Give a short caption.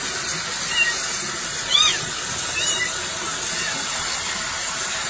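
A newborn kitten mewing a few times in short, high-pitched calls, over the steady hiss of water running from a tap into a sink.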